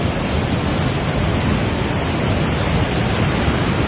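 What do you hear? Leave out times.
Fast-flowing floodwater rushing, a steady, unbroken roar of water.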